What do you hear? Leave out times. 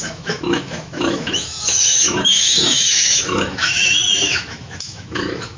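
Newborn piglet squealing as it is held and handled.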